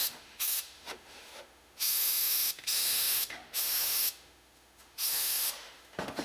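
Aerosol spray can of cleaner sprayed at greasy engine parts in a series of hissing bursts, some brief and some lasting most of a second, with short pauses between them.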